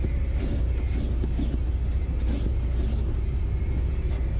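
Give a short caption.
Suction motor of a portable upholstery spot extractor running steadily with a high whine as it draws dirty water out of a cloth truck seat.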